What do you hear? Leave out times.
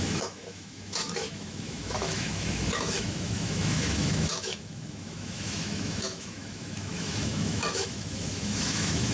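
Freshwater eel and basil stir-frying in a metal wok: steady sizzling.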